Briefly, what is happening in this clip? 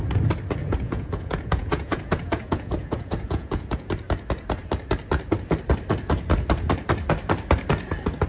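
Fireworks barrage.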